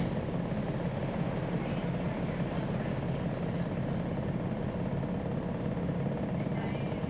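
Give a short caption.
Interior sound of a 2011 NABI 40-SFW transit bus: its Cummins ISL9 diesel engine running steadily.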